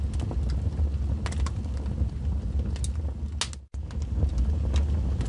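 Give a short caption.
Wood fire crackling in a fireplace: irregular sharp pops and snaps over a low steady rumble.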